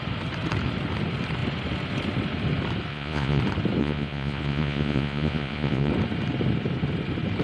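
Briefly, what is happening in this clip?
Motorcycle running along a rough dirt track, its engine and road noise steady, with frequent knocks and rattles from the bumps.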